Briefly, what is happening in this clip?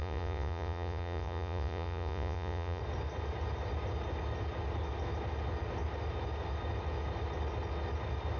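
Diesel locomotive idling at a standstill: a steady low engine rumble.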